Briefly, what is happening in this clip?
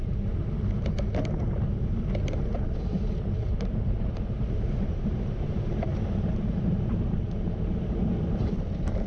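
Wind buffeting the microphone of a camera riding along on a road bike, a steady low rumble with a few faint clicks scattered through it.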